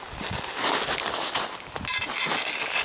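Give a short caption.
Crampon-shod mountaineering boots crunching into steep packed snow, one step after another in an irregular rhythm as the climber kicks steps up a snow gully.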